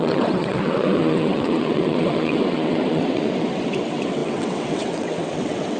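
Shallow creek water running steadily over rocks, starting abruptly a moment in, with one sharp click near the end.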